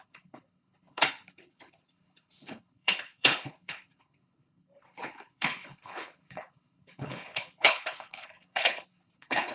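Hockey card tins and their packaging being handled: an irregular run of clacks, knocks and short rustles as metal tins are set down and unwrapped.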